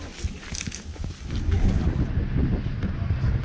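Wind buffeting the microphone as a loud, steady low rumble, starting about halfway through. Before it come a few faint clicks and knocks.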